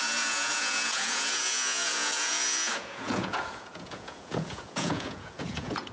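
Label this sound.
power saw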